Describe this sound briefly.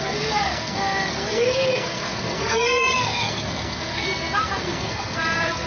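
Engine of a small decorated open-sided passenger vehicle idling steadily, under many voices of adults and children talking and calling out around it.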